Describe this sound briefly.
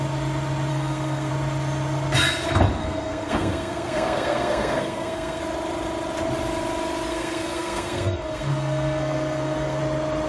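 A 125-ton, 4-metre CNC hydraulic press brake running through repeated cycles: a steady hydraulic hum.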